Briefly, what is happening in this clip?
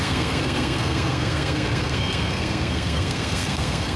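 Mutton qeema and naan sizzling in oil on a large flat iron tawa, over a steady low rumble.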